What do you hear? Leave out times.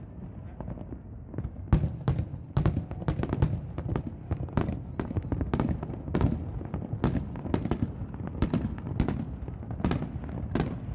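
Aerial fireworks shells bursting overhead, each a sharp bang over a continuous low rumble.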